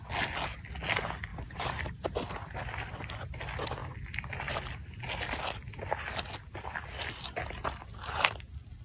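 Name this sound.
footsteps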